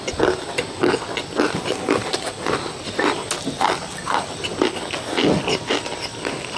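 A person chewing crunchy fried rice with tiktak crackers close to the microphone: crisp crunches about twice a second, in a steady chewing rhythm.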